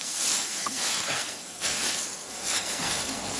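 Tall dry grass rustling and swishing against clothing and a pushed bicycle, in several separate brushes about a second apart.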